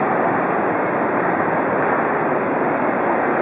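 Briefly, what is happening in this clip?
Steady ambient noise of a busy airport check-in hall, with indistinct crowd babble blended into an even hiss.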